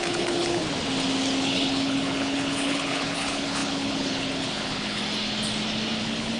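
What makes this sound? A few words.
engine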